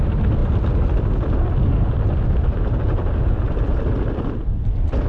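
Loud, steady rumble of a mountain bike descending a downhill trail at speed: wind buffeting the helmet or chest camera's microphone, with tyres and frame rattling over the rough surface. The rumble eases briefly near the end.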